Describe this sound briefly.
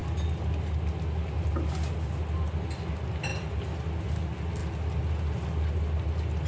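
Large stainless-steel udon boiler at a rolling boil: a steady low rumble, with a few light clicks as a wooden-handled mesh strainer stirs the noodles in the water.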